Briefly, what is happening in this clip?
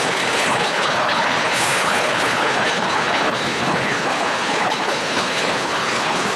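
Freight train's covered hoppers and tank cars rolling past: a steady loud rumble of steel wheels on rail with a repeated clickety-clack of wheels crossing rail joints.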